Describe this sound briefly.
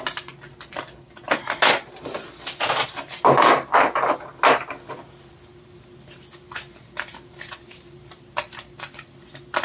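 Angel Answers oracle cards being shuffled by hand: a long run of soft flicks and taps as cards slide through the deck.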